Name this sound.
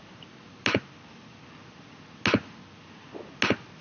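computer mouse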